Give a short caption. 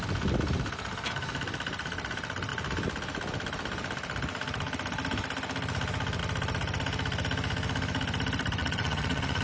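Kubota RT140 single-cylinder diesel engine on a two-wheel walking tractor, running steadily under load as it pulls a levelling board over tilled soil.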